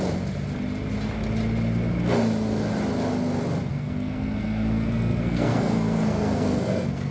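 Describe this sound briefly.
Two-stroke chainsaw bucking maple branches, its engine revving up and easing off over and over as it cuts. A steady engine drone runs underneath.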